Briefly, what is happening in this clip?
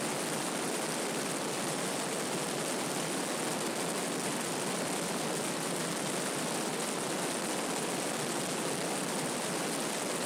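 Steady noise of a Piper PA-32 single-engine propeller plane in its climb after takeoff: engine and propeller drone mixed with rushing air, heard from a camera mounted outside under the wing.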